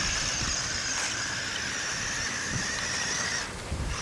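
Remote-control tracked stunt vehicle driving over gravel: its small electric drive motors whine at a steady high pitch, cut out shortly before the end, then give a short burst again.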